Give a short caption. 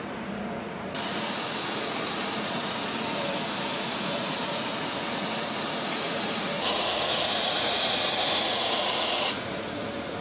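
Aerosol air-conditioner cleaning spray hissing into the unit's evaporator fins in bursts: a steady hiss.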